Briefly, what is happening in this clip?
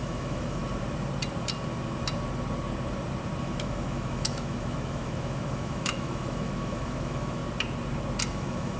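Ratcheting torque wrench clicking in short irregular runs as the blower bolts are tightened to 24 foot-pounds, over a steady mechanical hum.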